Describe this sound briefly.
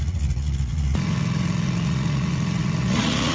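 A car engine at a drag strip revving up hard.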